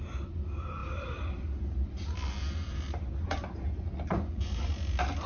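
A few sharp knocks and light rustling as pieces of a new couch are handled and set down, over a steady low hum. The sharpest knocks come about three and a half and four and a half seconds in.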